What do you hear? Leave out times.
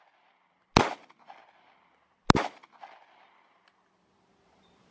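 Four handgun shots.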